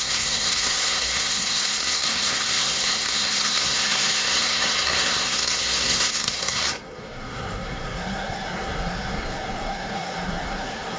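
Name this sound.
welder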